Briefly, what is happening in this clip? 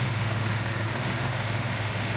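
1965 Plymouth Barracuda engine idling steadily through a stainless steel header-back exhaust with an X-pipe and Magnaflow mufflers, heard close to the pipes from beneath the car.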